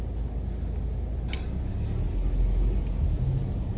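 Car engine idling, a steady low rumble heard from inside the cabin, with a single brief click about one and a half seconds in.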